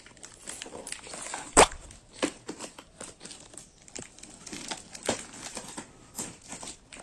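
Hands tearing and crinkling the plastic wrapping and flaps of a cardboard shipping box in irregular crackles and clicks, with one loud sharp click about one and a half seconds in.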